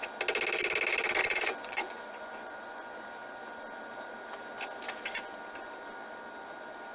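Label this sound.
clicking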